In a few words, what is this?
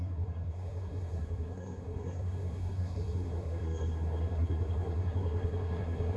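diesel locomotive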